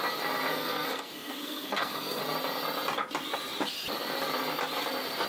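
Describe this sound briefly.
Cubelets robot drive block's small geared electric motors whining steadily with light clicking as the robot rolls across a tabletop.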